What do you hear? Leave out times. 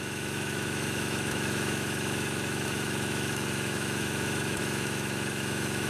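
Tecumseh H30 3-horsepower side-shaft engine idling steadily and smoothly, a sign that its carburetor is cleaned and set right.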